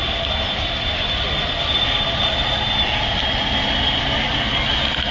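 Radio-controlled model boats running on a pond: a steady high electric-motor whine over a low rumble, the whine weakening about three seconds in.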